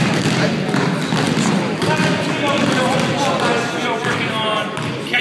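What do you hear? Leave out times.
Several basketballs bouncing on a hardwood gym floor as children dribble, the bounces coming irregularly and overlapping one another.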